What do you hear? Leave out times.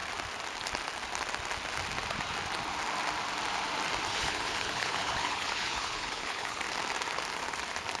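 A steady hiss of water.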